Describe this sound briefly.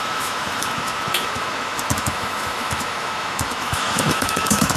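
Computer keyboard typing: scattered single keystrokes.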